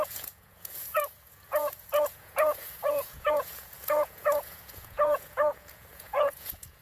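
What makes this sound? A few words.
dog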